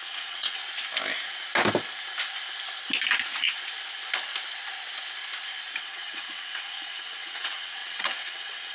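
Small metal parts and hand tools being handled: scattered clicks and knocks while working on a soldered antenna-cable connector. The loudest knock comes about one and a half seconds in and a quick cluster of clicks near four seconds, over a faint steady hiss.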